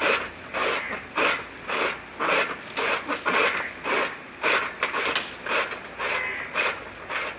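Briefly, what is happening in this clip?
Hand-cranked toka chaff cutter chopping green sorghum (jowar) fodder.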